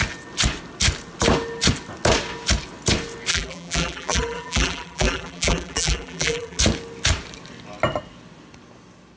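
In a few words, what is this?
knife chopping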